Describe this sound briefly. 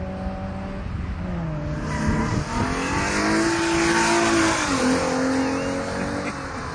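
Alfa Romeo race car approaching at speed along a wet track and passing close by. Its engine climbs in pitch as it nears, is loudest with a hiss of tyres on the wet asphalt.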